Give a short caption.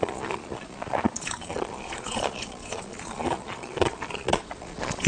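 Close-miked chewing of pressed boiled pork slices (pyeonyuk) and seasoned dried radish strips (mumallaengi): wet, sticky mouth clicks and crunchy bites.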